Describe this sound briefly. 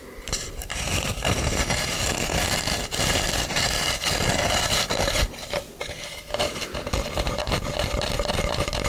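Fingers scratching and rubbing the ridged woven-fibre and wooden surface of a carved object held at the microphone. The scratching comes in several spells of dense crackling, with deep rumbles as the object is handled against the mic and short quieter gaps between spells.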